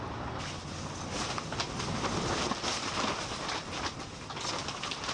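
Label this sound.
wind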